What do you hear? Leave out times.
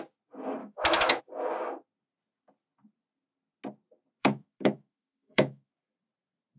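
Small magnetic balls clicking as they snap together and are pulled apart, in quick clusters of sharp clicks.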